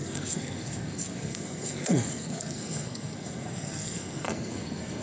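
Wind buffeting a phone microphone, a steady low rumble, with handling knocks as the monkey climbs over the phone-holder; one sharp knock about two seconds in.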